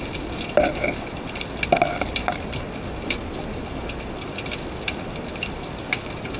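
Underwater ambience through a camera housing: a low hiss with scattered sharp clicks and crackles, a cluster of louder clicks between about a half and two and a half seconds in.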